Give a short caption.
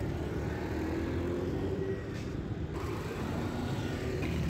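Busy road traffic.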